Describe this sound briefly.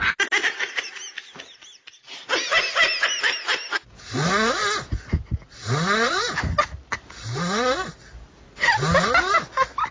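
A person laughing in repeated bursts, some quick and pulsing, others long and breathy.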